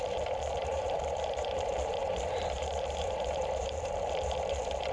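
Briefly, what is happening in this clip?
Steady wind and road noise from a road bicycle in motion, picked up by a camera mounted on the handlebars, with faint small ticks and rattles.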